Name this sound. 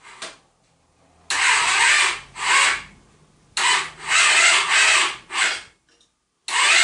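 starter motor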